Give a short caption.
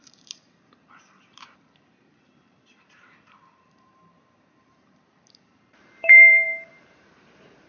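A few faint clicks of a fork against a ceramic plate while scooping yogurt.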